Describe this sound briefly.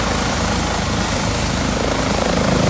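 Twin-turbine Eurocopter EC135 medical helicopter running on the ground, with a steady rotor beat.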